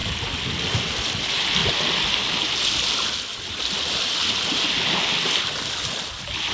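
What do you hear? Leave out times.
Small Black Sea waves breaking and washing up a sandy shore.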